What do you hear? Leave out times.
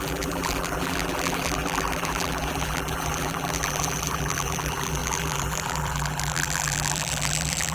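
Sit Charoen rice combine harvester running steadily as it cuts and threshes standing rice: a continuous engine drone with a thin high whine that drifts up and down in pitch.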